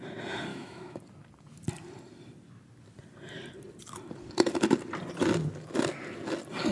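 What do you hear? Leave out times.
Close-up crunchy chewing of a crunchy orange snack stick.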